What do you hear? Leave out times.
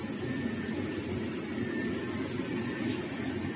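A 12 kW radio-frequency belt-cleat welding machine running: a steady low hum throughout, with a thin high whine that comes and goes.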